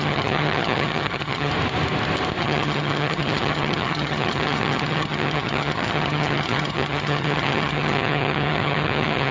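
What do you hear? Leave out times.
Electric arc welding with a stick electrode on a tea-factory CTC roller, building up its damaged surface: a steady, loud crackle and sizzle from the arc.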